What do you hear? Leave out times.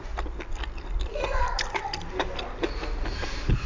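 Close-up chewing of grilled pork belly rolls wrapped around enoki mushrooms: a quick run of wet mouth clicks and squishes as the food is chewed with the mouth closed.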